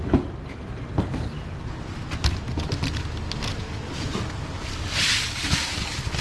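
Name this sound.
street noise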